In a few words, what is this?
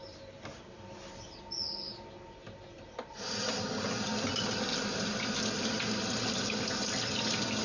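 water tap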